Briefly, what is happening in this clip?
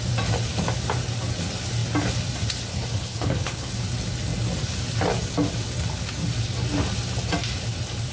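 Onion and carrot pieces sizzling in hot oil in a frying pan as a spatula stirs them, with a steady hiss and irregular scrapes and knocks of the spatula against the pan.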